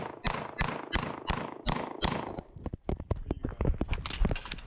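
Rapid string of pistol shots in a competitive shooting stage: about three shots a second for the first two and a half seconds, then, after a short pause, a faster cluster of shots.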